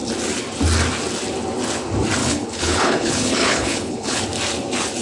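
Wooden spoon stirring a thick filling of grated vegetables, tuna and cheese in a pot: faint, repeated scraping and rustling strokes with a few soft thuds, the loudest about a second in.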